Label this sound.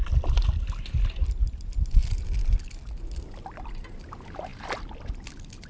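fishing reel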